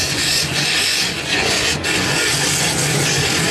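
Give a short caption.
A turning tool cutting into a large Albizia lebbeck blank spinning on a woodturning lathe: a loud, rough, uneven scraping hiss with a few brief breaks as the tool is lifted.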